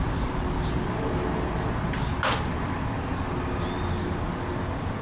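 Outdoor ambience with a steady low wind rumble on the microphone. About two and a half seconds in, one brief sharp chirp falls quickly in pitch.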